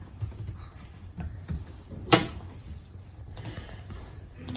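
About half a dozen scattered sharp clicks from a laptop and computer mouse being worked, one much louder about halfway through, over a faint low hum.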